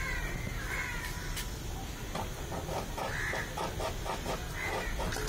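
Crows cawing faintly several times. From about two seconds in, a quick run of short clicks as a cat eats from a steel bowl.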